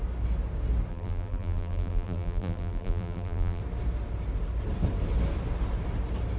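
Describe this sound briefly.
Chicago 'L' Brown Line rapid-transit railcar running along the tracks, heard from inside the car: a steady low rumble of wheels on rail.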